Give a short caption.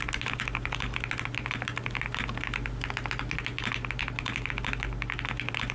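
Continuous fast typing on an OwLab Jelly Epoch 75% custom mechanical keyboard with lubed C3 Equalz Tangerine linear switches, a polycarbonate plate and PBT keycaps: a dense stream of key clacks.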